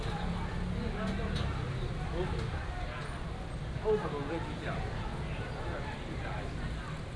Dalong St., Datong Dist., Taipei City - walking in the Street
night market, Traffic sound
9 April, ~18:00